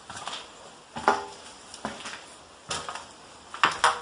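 Footsteps crunching on grit and debris on the floor of a gutted railway carriage, about one step a second. A couple of the steps have a brief ringing note after them.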